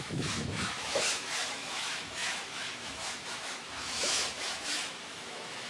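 A cloth rag scrubbed back and forth over a stretched canvas, rubbing in acrylic paint. It makes a dry, rasping hiss at about two strokes a second, and the strokes stop just before the end.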